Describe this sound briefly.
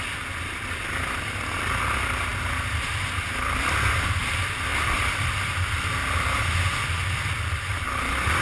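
Motorcycle riding along a gravel dirt track: engine running steadily under a rush of wind on the camera microphone.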